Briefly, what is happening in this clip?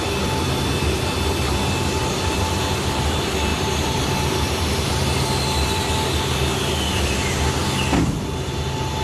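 Steady machinery drone with a high, steady whine from the powered equipment running a C-17's landing gear swing.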